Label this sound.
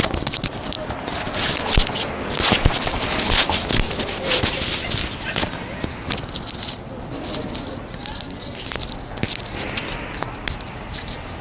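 microphone noise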